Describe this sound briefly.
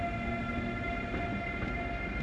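ÖBB Taurus Rh1216 electric locomotive and its EuroCity coaches passing on the nearest track.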